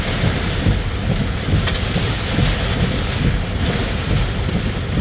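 Heavy rain and strong storm wind heard from inside a pickup truck's cab: a steady wash of rain on the roof and windshield with scattered sharp drop hits over a low rumble of gusting wind.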